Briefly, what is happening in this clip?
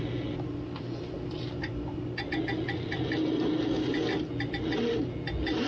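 N-scale model train rolling slowly over the layout's track.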